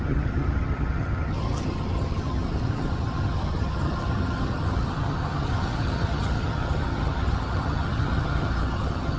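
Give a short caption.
A train running steadily at the station platform.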